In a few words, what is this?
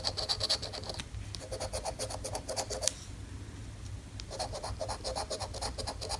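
lottery ticket scratching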